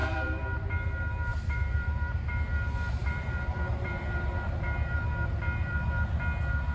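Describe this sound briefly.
Freight diesel locomotive's air horn sounding the grade-crossing signal of long, long, short, long.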